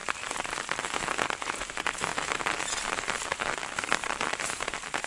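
Light rain pattering, many small irregular drop taps over a soft hiss.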